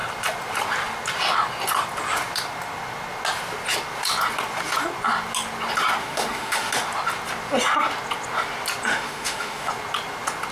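A woman whispering, her speech breathy and unvoiced, broken by frequent lip and tongue clicks.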